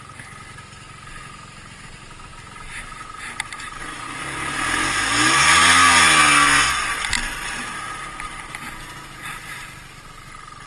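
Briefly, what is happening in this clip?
Ski-Doo Tundra snowmobile's two-stroke engine running steadily with some scraping and clattering.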